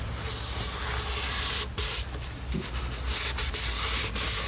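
Paper shop towel rubbing quickly over the wooden edge of a radio cabinet, wiping off freshly applied ebony dye stain: a faint, steady scratchy rubbing with a couple of brief pauses.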